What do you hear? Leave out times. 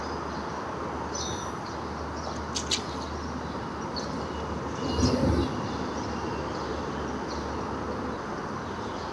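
Small birds chirping in short, scattered calls over a steady background hum of outdoor noise.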